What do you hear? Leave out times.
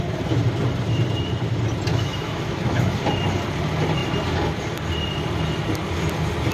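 Vehicle engine and road noise heard from inside the cabin in slow, busy city traffic: a steady low hum with voices around it and short high beeps now and then.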